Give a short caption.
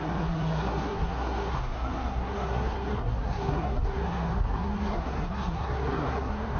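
Fiat 500 TwinAir's two-cylinder turbocharged engine running on the move, its pitch rising and falling as the revs change, over road and wind noise.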